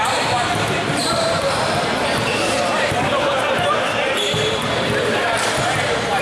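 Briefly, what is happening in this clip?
Indoor basketball game in a large gym: many voices talking and calling out, and a basketball bouncing on the hardwood floor during free throws.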